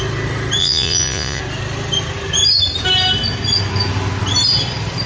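Small birds chirping in short, high calls, repeated several times with a busier cluster about midway, over a steady low rumble of traffic.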